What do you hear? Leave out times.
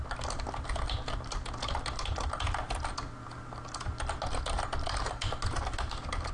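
Rapid typing on a computer keyboard: a dense, irregular run of keystroke clicks with short pauses, over a faint steady low hum.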